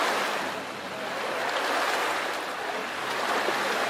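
Rushing, churning water after a waterskier's fall, an even wash of noise that swells and eases every second or two.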